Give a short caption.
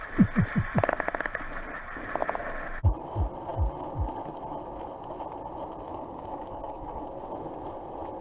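Underwater sound from a diver's camera: a steady drone of boat engines carried through the water, with scattered knocks and clicks.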